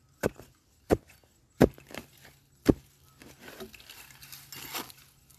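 A hand digging spade, an iron blade on a wooden handle, chopping into dry, stony soil five times, about a second apart, while digging out a wild yam tuber. Near the end the strikes give way to softer scraping and rustling of loose earth being cleared away.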